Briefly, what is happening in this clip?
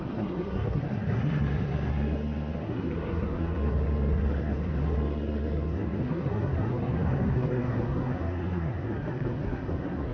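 Road traffic passing close by: a steady rumble of vehicle engines and tyres that swells and eases as vehicles go past.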